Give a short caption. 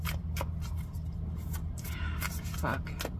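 A deck of oracle cards being shuffled by hand: an irregular run of short, soft card clicks and slaps.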